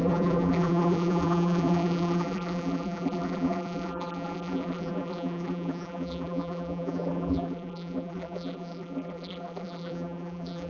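Street sound: a passing motor vehicle's engine hum and rumble, loudest about half a second in and slowly fading, then small birds chirping repeatedly from about four and a half seconds in.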